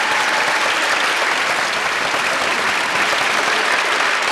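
A large audience in a sports hall applauding steadily at the end of a routine.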